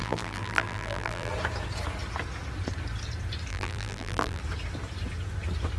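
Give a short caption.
A cat moving about inside a cardboard box, with scattered light taps and scrapes of paws on cardboard over a low steady rumble.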